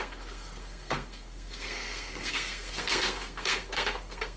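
A folded paper letter being unfolded and handled: faint paper rustles and crinkles, busiest about three to four seconds in.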